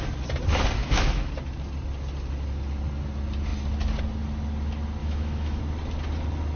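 Motorhome engine running with a steady low drone, with a brief louder noise about half a second in.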